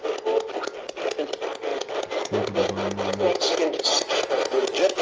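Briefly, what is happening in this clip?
P-SB11 spirit box sweeping through radio stations.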